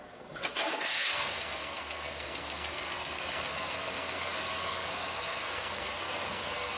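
1967 Chevrolet Impala SS's 427 big-block V8 starting: a short crank about half a second in, catching at once and flaring briefly, then settling into a steady idle.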